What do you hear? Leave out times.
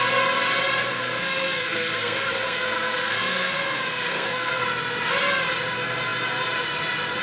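A 5-inch FPV quadcopter in flight: the high whine of its four motors and propellers, wavering up and down in pitch as the throttle changes.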